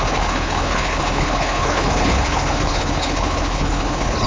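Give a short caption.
Iveco ACCO side-loader garbage truck's diesel engine.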